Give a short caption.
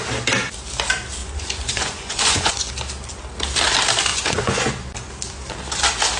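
Hands handling packing materials: plastic sleeves and paper rustling and crinkling, with many quick light taps and clicks as cards and small items are set down and sorted.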